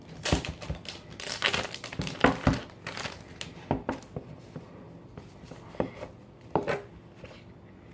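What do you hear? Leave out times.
Unboxing handling of a smartphone box and its packaging: scattered clicks and taps of the box and lid on a tabletop.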